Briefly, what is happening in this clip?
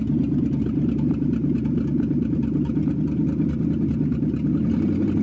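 1962 Mercury Comet's engine idling steadily, running off the battery alone with its new single-wire alternator not yet connected.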